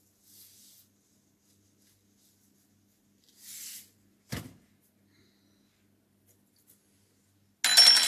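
Kitchen handling while salt is spooned into a plastic basin of water: a soft hiss about three seconds in, a sharp knock just after, and a brief metallic clatter of the spoon near the end, the loudest sound.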